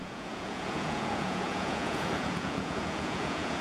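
Rocky mountain river rushing through whitewater rapids over boulders: a steady rushing of water.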